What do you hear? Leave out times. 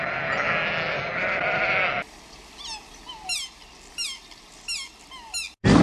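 A run of different animal calls, one after another with abrupt cuts.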